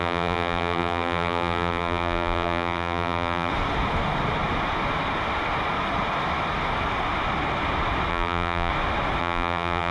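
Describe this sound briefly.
Steady rush and rumble of water and a rider's tube sliding fast through an enclosed, pitch-black fibreglass water-slide tube (WhiteWater West Giant AquaTube).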